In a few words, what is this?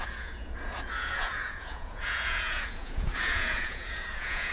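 crow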